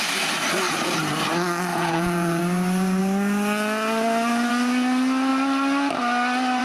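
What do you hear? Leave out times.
Rally car at full throttle approaching and passing close by, its engine note climbing steadily in one long pull.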